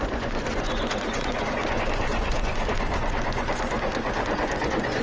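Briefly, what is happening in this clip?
Steam tank locomotive working hard as it approaches hauling coaches, its exhaust beating in rapid chuffs.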